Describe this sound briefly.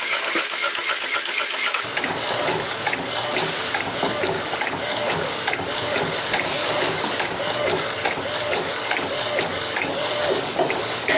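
Converted Epson inkjet DTF printer printing onto film, its print-head carriage shuttling back and forth in a fast, even mechanical chatter, played fast-forwarded.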